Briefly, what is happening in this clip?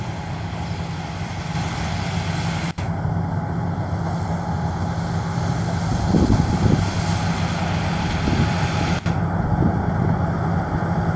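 Sumo Crown combine harvester's diesel engine running steadily under load while it cuts and threshes standing rice.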